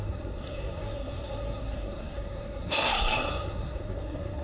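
A short, sharp breath from the person holding the camcorder, close to the microphone, about three seconds in and lasting under a second, over a steady low background rumble.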